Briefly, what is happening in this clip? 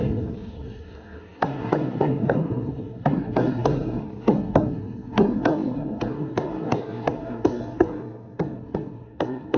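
A rubber mallet taps a vinyl stair nosing down onto double-face tape along the stair edge.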